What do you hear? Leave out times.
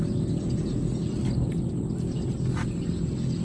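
Open-air ambience: a steady low rumble.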